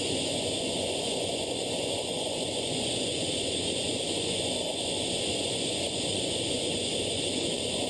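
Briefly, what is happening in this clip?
Steady jet engine and airflow noise heard inside a navy jet fighter's cockpit, holding an even level throughout.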